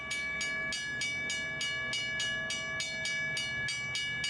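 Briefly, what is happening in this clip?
Federal Signal mechanical level-crossing bell ringing continuously with rapid, even strikes, each leaving a steady ringing tone. The crossing is activated for an approaching train.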